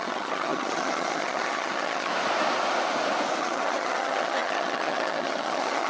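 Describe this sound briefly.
Ocean surf washing onto a sandy beach, a steady noise of breaking waves with gentle swells.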